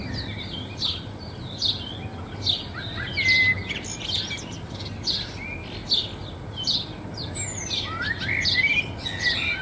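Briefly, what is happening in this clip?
Small garden songbirds chirping and twittering.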